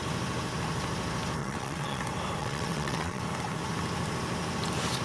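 Steady low background rumble with no distinct events, and a faint click near the end.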